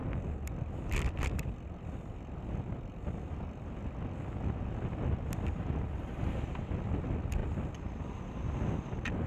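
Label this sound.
wind noise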